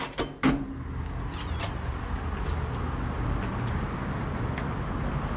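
A metal push-bar exit door clicking and then clunking as its latch releases and the door opens. After that a steady outdoor rush of noise takes over, louder in the lows, with a few light ticks.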